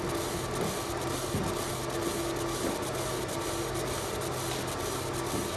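Fiber laser marking machine engraving a picture into stainless steel: a steady hiss over a constant low hum, with faint regular ticks several times a second.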